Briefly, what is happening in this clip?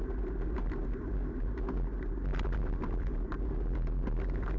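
Road traffic passing along a busy road beside a moving bicycle, under a steady heavy rumble of wind on the camera's microphone, with scattered light clicks.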